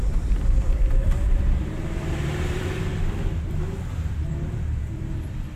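Engine and road noise of a moving vehicle heard from inside the cabin: a steady low rumble.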